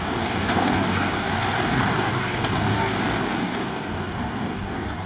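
UAZ Patriot SUV engine running as the vehicle crawls through deep mud, tyres churning. The sound is steady and grows a little quieter towards the end as the vehicle moves on past.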